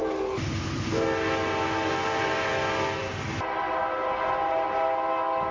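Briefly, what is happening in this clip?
Locomotive horn blasts spliced one after another: diesel air horns sounding in several chords, the first dropping slightly in pitch as the locomotive passes.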